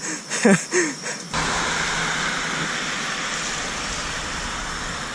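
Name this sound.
bicycle ride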